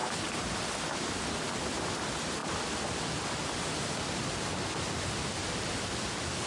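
A waterfall plunging down a rock face, making a steady, even rushing hiss.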